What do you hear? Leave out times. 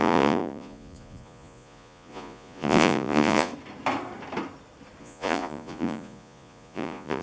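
A gutted microwave oven's sheet-metal casing and its plastic parts being handled, knocked and slid about on a pickup truck's tailgate and bed.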